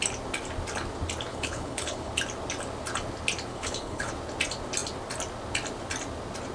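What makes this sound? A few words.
dog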